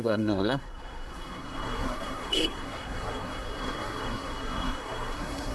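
Steady rushing noise of a 150 cc motorcycle being ridden, with wind on the microphone. One short horn toot sounds about halfway through.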